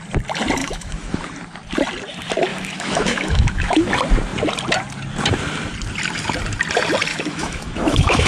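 Water lapping and trickling against a boat's hull, with scattered small irregular clicks and ticks. A low rumble comes in near the end.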